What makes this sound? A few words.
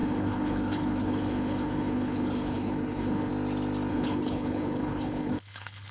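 coffee machine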